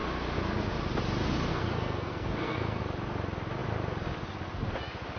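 Motorcycle engine running at low speed, a steady low pulsing under wind noise.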